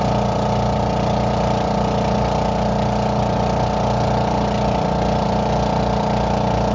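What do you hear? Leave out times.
Outrigger bangka boat's engine running steadily under way, with water rushing and splashing along the hull.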